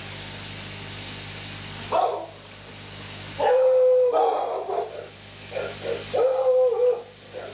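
An animal's whining, howling cries, a run of drawn-out calls that starts about one and a half seconds in, over a steady low hum.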